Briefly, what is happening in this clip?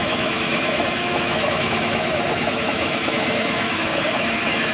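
Belt-driven circular sawmill running: a steady hum and whine from the spinning saw blade and drive belts.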